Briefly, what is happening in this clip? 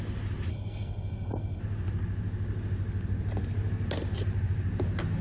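Steady low room hum with a handful of sharp, brief clicks.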